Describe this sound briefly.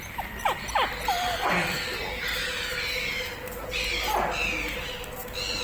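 Shih Tzu whimpering in short, high whines that slide up and down, several times over.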